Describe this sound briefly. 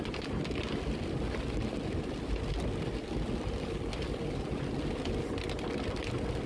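Rain hitting a moving car's windshield and roof in many small scattered ticks, over a steady low rumble of tyres on the wet road and the engine, heard from inside the car.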